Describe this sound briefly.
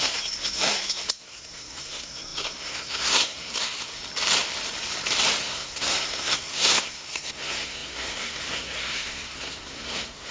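Dry fallen leaves rustling and crunching in irregular bursts as they are scooped up by hand and piled onto a sack.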